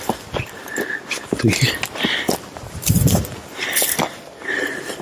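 Footsteps on dry grass and stony ground, a scattering of short crunches and clicks, with faint low murmuring in between.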